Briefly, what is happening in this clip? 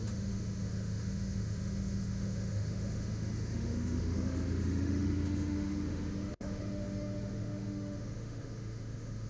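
A car engine idling steadily.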